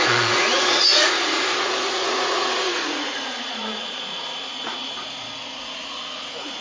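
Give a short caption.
A Shapeoko CNC router's spindle runs at low speed with a 6 mm drill bit, drilling holes in an aluminium plate.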